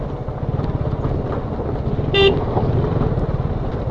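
KTM 125 Duke's single-cylinder engine running steadily while riding, with one short horn beep about two and a half seconds in.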